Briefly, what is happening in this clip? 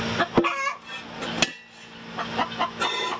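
Chickens clucking in short repeated calls.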